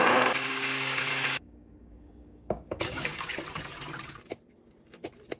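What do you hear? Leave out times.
Crinkling of the plastic packaging around vacuum-packed chicken drumsticks.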